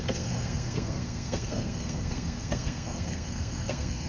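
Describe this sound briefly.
Steady low hum and hiss from an Amtrak Keystone passenger train standing at a station platform, with a few faint scattered clicks and knocks.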